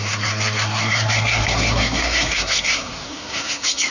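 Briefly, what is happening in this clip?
A sharpening stone rubbed quickly back and forth along the curved steel blade of a hand-forged foldable vegetable cutter, grinding its edge.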